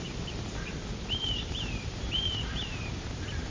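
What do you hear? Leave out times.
Outdoor ambience.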